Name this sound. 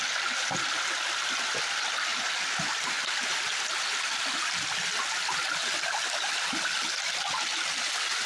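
waterfall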